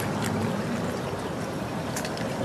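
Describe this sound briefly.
Steady splashing and trickling of a garden water fountain, with a few light clicks from the plastic treat toy as the cat nudges it.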